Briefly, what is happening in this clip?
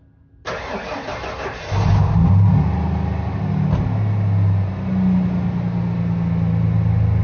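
Freshly rebuilt Ford 300 cubic-inch straight-six on its first start.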